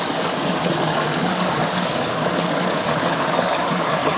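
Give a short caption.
Shallow creek running over bedrock ledges in small cascades: a steady rush of splashing water.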